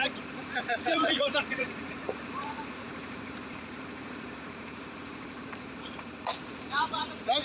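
A single sharp crack of a cricket bat striking the ball, a little past two-thirds of the way through, followed at once by players' shouts. Voices call out earlier too, over a steady low hum.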